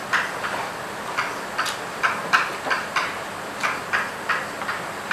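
Chalk tapping and scratching on a blackboard as letters are written: a string of short, irregular taps, about three a second.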